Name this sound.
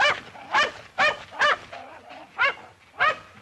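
dog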